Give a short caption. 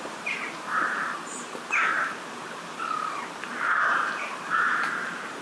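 Crow-family birds cawing: a string of short, harsh calls at irregular intervals, some overlapping, with a few shorter, sharper calls among them.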